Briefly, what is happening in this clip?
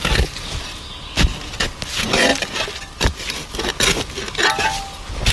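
Steel spade stabbing and chopping into forest soil and tree roots.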